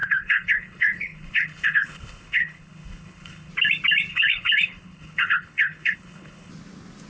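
Yellow-vented bulbul calling in short, sharp chattering notes: a run of quick single notes, a fast burst about four seconds in, and a few more around six seconds.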